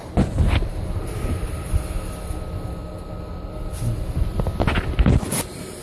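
Low rumbling handling and movement noise with a few short knocks, the loudest a sharp knock about five seconds in.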